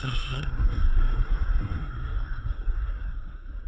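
Strong wind buffeting the camera microphone, a heavy low rumble that eases off toward the end. A short high steady tone sounds at the very start.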